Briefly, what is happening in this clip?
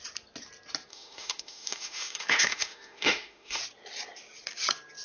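Trading cards and their plastic sleeves being handled.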